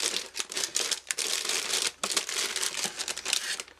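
Thin clear plastic bags crinkling and rustling as bagged plastic model-kit runners are handled and shifted in their box: a continuous run of crackles.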